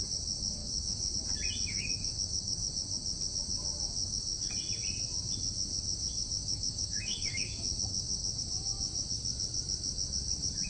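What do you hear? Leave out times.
Steady, shrill drone of forest insects, unbroken throughout.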